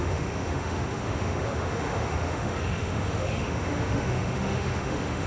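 Steady low rumble of night-time outdoor ambience, with a faint, high, evenly pulsing tone about twice a second.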